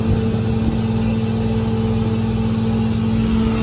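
Fishing boat's engine running steadily at a constant pitch, under a dense hiss of wind and sea.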